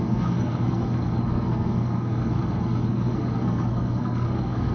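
Steady low hum of room background noise, even throughout, with no distinct handling clicks.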